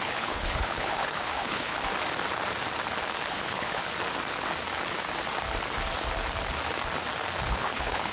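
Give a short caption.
Steady rain falling on the leaves of an apple tree, a dense hiss of many small drop ticks at an even level.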